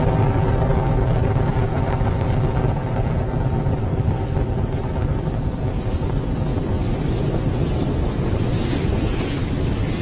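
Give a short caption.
Falcon 9 rocket's nine Merlin first-stage engines during ascent, a steady low rumble that fades slightly as the rocket climbs.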